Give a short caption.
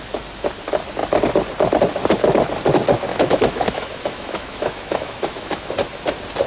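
Horse hooves clopping on a dirt street. A ridden horse passes close.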